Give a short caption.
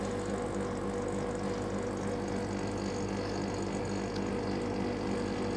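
Hermetic refrigeration compressor of a dehumidifier running with a steady hum, while the system is charged with liquid propane/isobutane refrigerant.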